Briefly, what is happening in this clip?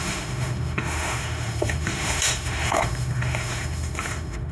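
A hand squishing and kneading raw chicken pieces in a wet spice marinade in a plastic bowl.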